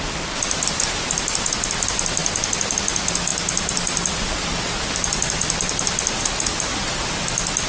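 Computer keyboard typing: several runs of rapid light key clicks with short pauses between them, over a faint steady hum.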